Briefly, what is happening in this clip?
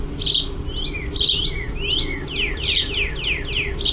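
Sparrows chirping.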